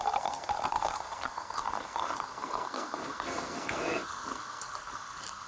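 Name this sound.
pouring drink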